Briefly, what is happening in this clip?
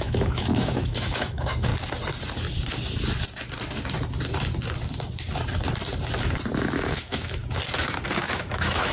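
Wrapping paper crinkling and rustling as a gift-wrapped box is unwrapped by hand, a continuous run of irregular crackles.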